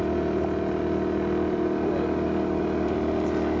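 Small outboard motor running at a steady speed, pushing a boat along; its pitch holds even throughout.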